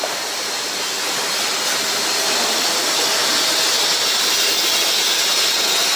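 A steady hiss that slowly grows louder, with a faint high whine joining about two-thirds of the way in.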